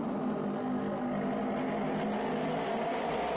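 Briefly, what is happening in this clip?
A pack of auto race motorcycles, 600 cc twin-cylinder racing machines, running at full race speed, several engine notes overlapping and slowly rising and falling in pitch as the bikes sweep through the turn and past.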